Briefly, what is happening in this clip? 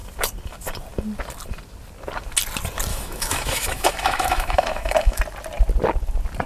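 A person chewing and eating close to the microphone.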